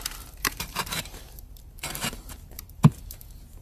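A small hand digging tool scraping and picking at packed dirt, loosening soil around a bottle buried in the wall of the hole, with a scatter of small scrapes and crumbles. One sharp knock about three seconds in.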